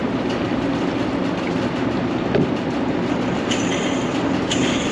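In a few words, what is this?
machine noise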